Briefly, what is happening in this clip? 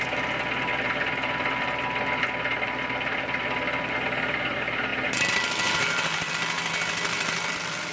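Tractor-mounted PTO stump grinder (Baumalight 3P24) running steadily on a John Deere 2038R's diesel engine. Its cutting wheel bites into a wood stump in three stretches of louder, hissier grinding and chip-throwing.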